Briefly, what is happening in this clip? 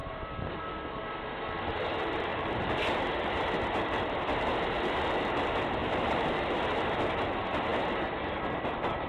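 Japanese level-crossing alarm bells ringing steadily.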